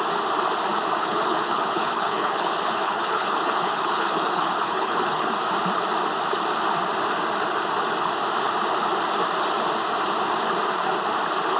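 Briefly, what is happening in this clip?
Rushing water of a fast-flowing stream, a loud, steady rush that does not change.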